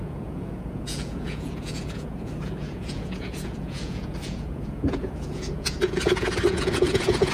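Quick, repeated scratching strokes of something rubbing against a surface, growing denser and louder from about five seconds in, over a low steady hum.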